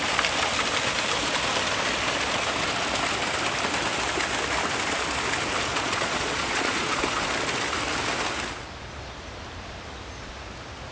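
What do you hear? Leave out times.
Small waterfall splashing down over mossy rocks: a steady rush of falling water.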